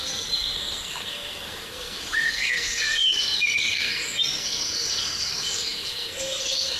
Dartington, Devon, UK - soundcamp2015dartington river blackbird two